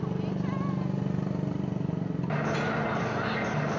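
A small engine idling in the street. About two and a half seconds in, this gives way to the loud, steady hiss of a gas torch flame.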